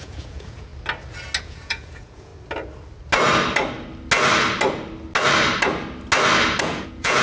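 Steel hammer striking the top of a 1974 Ford F100's front spindle to drive out the kingpin: a few light taps, then about six hard metallic blows roughly a second apart, each leaving a ringing tone. The kingpin is seized and does not come free.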